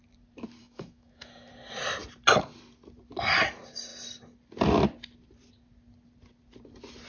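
Hands handling a hard plastic toy track piece while pressing a sticker onto it: scattered rustles and light plastic knocks in short, irregular bursts, the loudest a thump about four and a half seconds in. A faint steady hum lies underneath.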